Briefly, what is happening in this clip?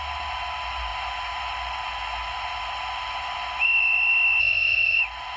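H0-scale model electric locomotive's sound decoder playing through its small speaker.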